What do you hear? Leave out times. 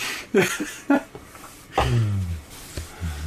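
Men stifling laughter: short snorts, a breathy exhale and low suppressed chuckles in brief bursts.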